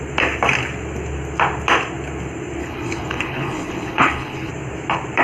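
A spoon stirring wet grated-potato and egg mixture in a plastic container, its edge knocking against the container sides in about seven short, irregular knocks.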